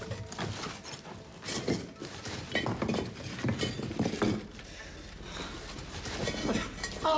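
Broken glass and rubble clinking and crunching, a run of sharp clinks and knocks, then a man's voice breaking into a sob near the end.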